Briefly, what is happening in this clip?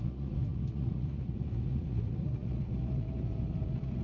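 Jet airliner cabin noise during the climb after takeoff: the steady roar of engines and airflow through the fuselage.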